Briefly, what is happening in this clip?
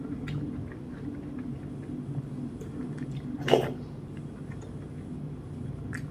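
Close-up eating sounds: cooked rice soaked in milk being squished and mixed by hand in a steel plate, and soft chewing, heard as scattered wet clicks and smacks over a low steady hum.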